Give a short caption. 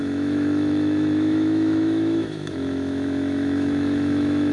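Viper 150cc dirt bike engine pulling hard.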